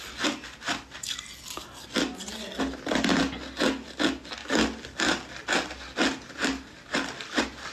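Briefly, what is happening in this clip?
Crushed ice being chewed close to the microphone.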